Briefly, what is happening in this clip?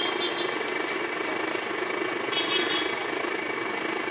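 Banana slices deep-frying in a large iron kadai of hot oil: a steady sizzle and bubbling, over a steady low rumble.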